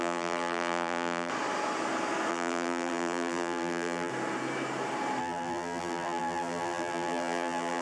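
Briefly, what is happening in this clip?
1997 Hoover Dimension Supreme upright vacuum cleaner running on carpet, a steady motor whine with several held tones over the airflow hiss; its dry front motor bearing gives it a tornado-siren-like sound.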